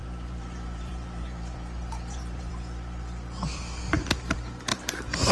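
A capful of Prime water conditioner poured into aquarium water: a few light clicks, then a short splash toward the end, over a steady low hum.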